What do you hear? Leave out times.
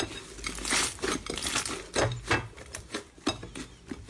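Green fluffy slime being squeezed and kneaded by hand in a glass bowl.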